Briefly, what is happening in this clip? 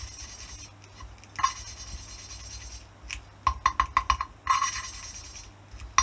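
A valve being lapped into its seat in a 1978 Honda XL250S cylinder head: the lapping stick is spun back and forth between the palms, grinding the valve face against its seat with a gritty rasping scrape.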